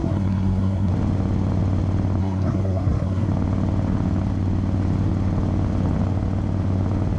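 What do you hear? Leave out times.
Harley-Davidson Low Rider S's air-cooled Twin Cam 110 V-twin running steadily at highway cruising speed, with a steady low hum and no changes in revs.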